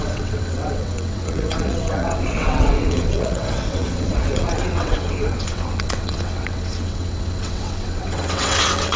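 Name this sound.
billiard balls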